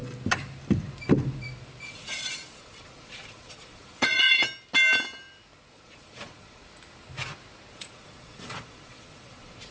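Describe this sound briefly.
Hand tools and a steel bar working on a heavy truck wheel: scattered dull knocks and thuds, with a few ringing metal clinks at intervals.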